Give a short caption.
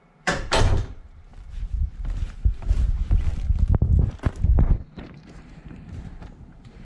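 A front door and other things in the entryway knocking and clattering again and again.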